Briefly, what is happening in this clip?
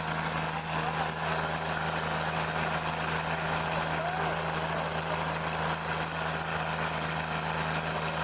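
Diesel tractor engines running steadily under heavy load in a tug-of-war, a loud constant drone.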